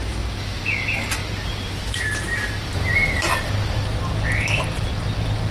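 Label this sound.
cutlery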